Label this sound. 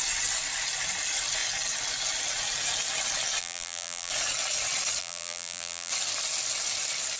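frying pan sizzle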